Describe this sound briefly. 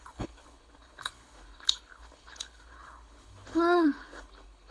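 A person chewing grilled meat close to the microphone, with sharp wet mouth clicks and smacks scattered throughout.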